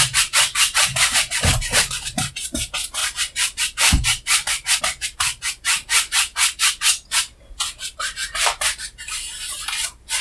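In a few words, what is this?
paintbrush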